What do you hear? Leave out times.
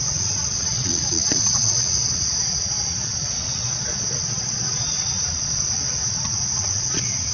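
Dense insect chorus.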